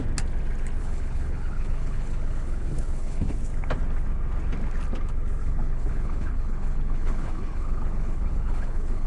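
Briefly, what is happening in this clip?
A few sharp knocks and clicks.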